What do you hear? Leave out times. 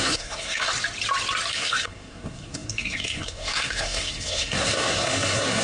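Water pouring and splashing as cloudy rinse water is drained from a saucepan of sushi rice into a stainless steel sink.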